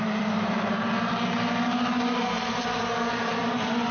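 Engines of several mini stock race cars running at racing speed around the track. Their overlapping tones hold steady with slight rises and dips.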